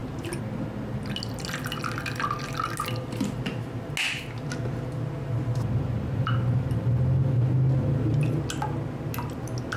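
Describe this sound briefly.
Liquid seasonings poured from bottles into a ceramic bowl, with scattered clicks and clinks of flip-top bottle caps and glass against the bowl.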